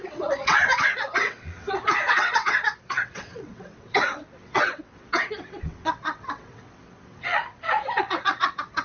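Two young people laughing hard in repeated fits. About eight seconds in comes a run of quick laughing bursts.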